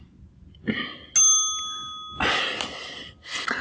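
A single bright bell-like ding about one and a half seconds in, ringing for about a second as it fades, followed by a breathy sigh.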